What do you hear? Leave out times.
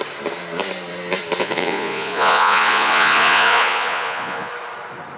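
Kawasaki KX250 two-stroke motocross bike with an FMF Gnarly expansion pipe, revving hard and shifting through the gears as it rides past, its engine note climbing and dropping in steps over two long loud passes and a shorter one.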